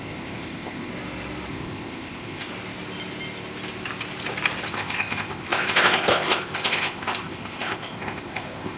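Tracked excavator's diesel engine running steadily as its demolition grab tears at a building, with scattered knocks of falling debris. About five and a half seconds in, a louder burst of crashing and clattering rubble and masonry lasts for a second or so.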